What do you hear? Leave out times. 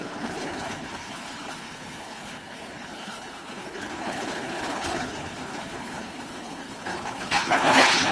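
TEM2 diesel shunting locomotive with its engine running as it moves slowly along the track, its wheels rumbling on the rails.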